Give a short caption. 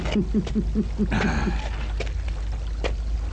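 A man laughing in a quick run of short chuckles, ending in a breathy burst.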